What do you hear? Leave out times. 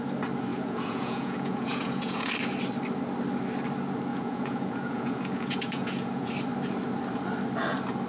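Art-paper pages of a thread-bound zine being turned and brushed by hand.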